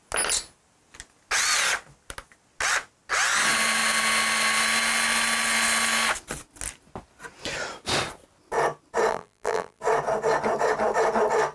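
Cordless drill motor started in short bursts, then running steadily at one pitch for about three seconds, then pulsed in a string of quick trigger bursts that run together near the end before stopping abruptly.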